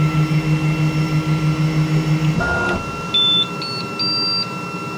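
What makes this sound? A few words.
3D printer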